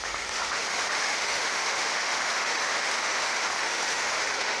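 A large audience applauding, building up over the first second and then holding steady.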